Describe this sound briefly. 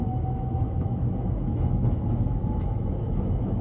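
Keihan 800 series electric train running, heard from just behind the driver's cab: a steady low rumble of wheels and running gear.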